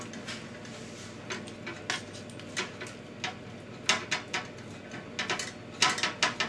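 Metal knife and tongs clicking and scraping against a metal roasting tin as the skin is peeled off a roast pork shoulder: scattered sharp taps, coming thicker near the end.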